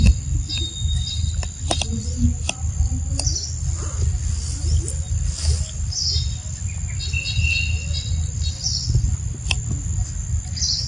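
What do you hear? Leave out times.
Outdoor ambience.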